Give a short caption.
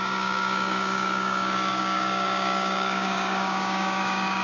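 Woodmaster thickness planer running steadily with a hum as a white oak slab feeds through.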